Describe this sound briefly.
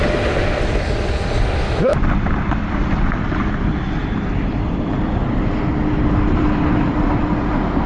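Steady rushing noise of riding down an icy slope on an on-board camera: wind on the microphone and the scrape of the runners over hard snow.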